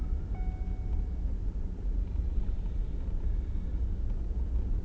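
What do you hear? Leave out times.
Low, steady rumble of a vehicle's engine and tyres on a snowy road, heard from inside the cab at slow speed.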